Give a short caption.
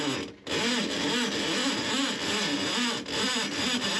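Water rushing loudly through a kitchen sink drain line that has been clogged with grease. It starts and stops abruptly.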